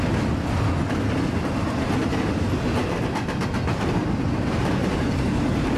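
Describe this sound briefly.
Double-stack intermodal freight train rolling past at close range.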